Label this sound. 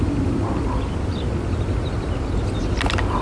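outdoor ambience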